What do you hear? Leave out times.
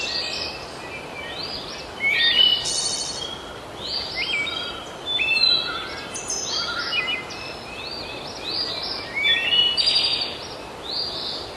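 Songbirds singing.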